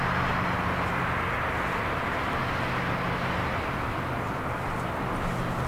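Steady outdoor background of distant road traffic, with a low engine hum underneath that fades near the end.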